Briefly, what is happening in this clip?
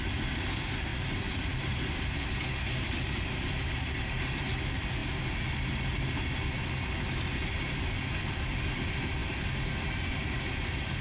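Train of empty coal hopper cars rolling past, a steady, continuous rumble of wheels on rail with no breaks or sudden sounds.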